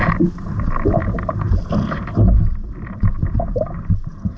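Sounds of a fishing kayak riding the sea: water slapping the hull and small irregular knocks of gear and rods against it, with one louder thump about two and a half seconds in.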